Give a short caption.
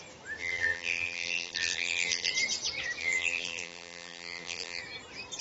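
Several songbirds singing at once, a mix of high chirps, whistled phrases and fast trills.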